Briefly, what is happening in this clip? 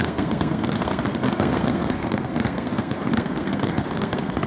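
A fireworks display: aerial shells bursting one after another.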